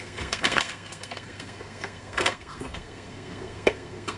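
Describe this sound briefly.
Scattered clinks, knocks and clatter of kitchen dishes and utensils on a counter, at irregular intervals, over a faint steady low hum.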